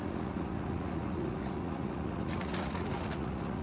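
Irisbus Citelis Line city bus's Euro 5 diesel engine idling steadily at a stop. About two-thirds of the way in, an irregular crackling noise joins it.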